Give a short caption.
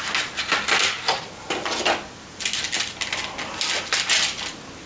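Clear plastic blister tray being pulled open, crackling and clicking in a series of short bursts.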